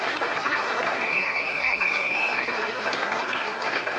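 Crowd applauding, with one long high whistle through it lasting about a second and a half, starting about a second in.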